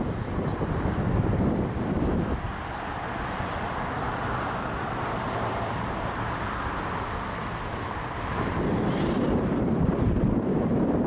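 Road traffic going by: a steady rush of car tyres and engines, with wind rumbling on the microphone at the start and again near the end.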